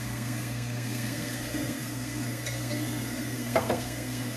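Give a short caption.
A household appliance humming steadily.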